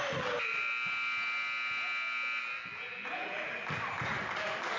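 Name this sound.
buzzer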